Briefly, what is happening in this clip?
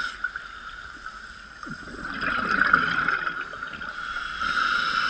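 Underwater sound of a scuba diver breathing through a regulator.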